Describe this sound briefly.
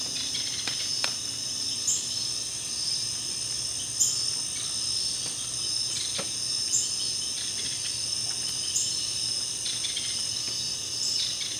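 Crickets trilling steadily at a high pitch.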